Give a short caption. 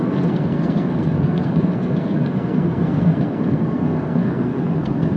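Steady road and engine noise of a car cruising at motorway speed, heard from inside the car.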